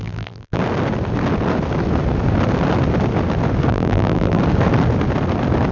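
Wind rushing over the microphone, with road noise from a car travelling at highway speed: a loud, steady rush that starts abruptly just under half a second in, after a moment of fainter outdoor ambience.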